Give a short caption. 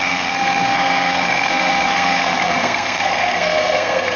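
Beaver variable-speed vertical mill running with a steady whine from its spindle drive.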